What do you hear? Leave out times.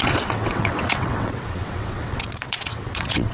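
Paper cards and wrapping paper handled by hand: short crinkly rustles, taps and sharp clicks, in irregular clusters, as a small stack of printed cards is squared up and wrapped.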